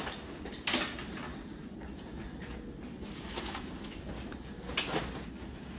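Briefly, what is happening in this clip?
Hospital staff handling a PPE bag and plastic sheeting: rustling with scattered clicks and knocks of equipment.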